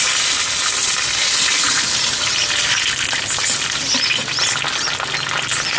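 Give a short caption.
Fish frying in hot oil.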